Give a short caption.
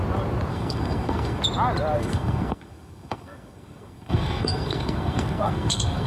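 A tennis ball struck back and forth by rackets in a doubles rally, with several sharp hits and bounces on a hard court.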